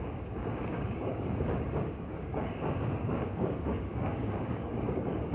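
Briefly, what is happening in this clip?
Subway train running through a tunnel, heard from inside the front cab: a steady rolling rumble with wheels clicking over rail joints and points as it nears its terminal platform.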